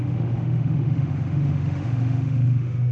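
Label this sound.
motor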